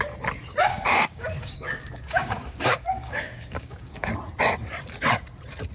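A dog barking in an irregular string of short, sharp barks, excited and rearing up on its tether.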